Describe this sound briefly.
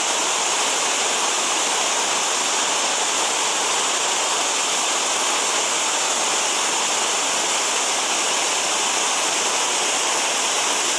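Loud, steady rush of a mountain creek's whitewater cascading over boulders.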